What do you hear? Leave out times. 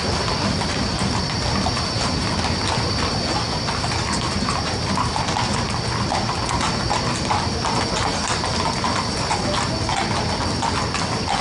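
Horses' hooves clip-clopping irregularly on the asphalt road as the horses walk past, over a steady high-pitched whine.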